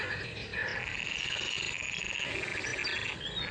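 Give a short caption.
Frogs calling.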